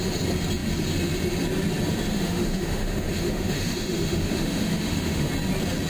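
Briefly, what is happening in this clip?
Empty open-top coal cars of a freight train rolling past close by, a steady rumble and rattle of steel wheels on rail with clickety-clack over the joints and a thin high wheel squeal on the curve.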